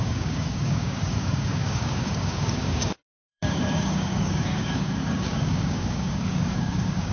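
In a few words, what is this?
background noise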